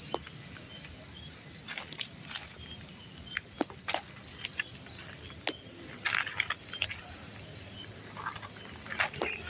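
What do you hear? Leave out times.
Insects chirping.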